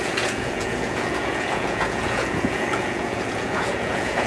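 River boat's engine running with a steady drone under an even rushing noise.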